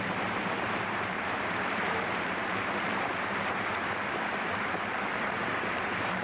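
Large crowd applauding steadily in a big hall.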